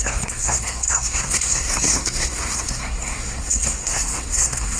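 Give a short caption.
Dogs playing on grass.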